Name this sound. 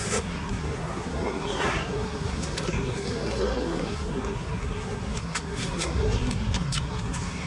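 rumble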